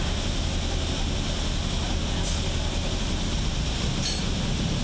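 Cabin noise of an electric shuttle bus on the move: a steady low hum with road rush, and two brief high clinks, about halfway through and near the end.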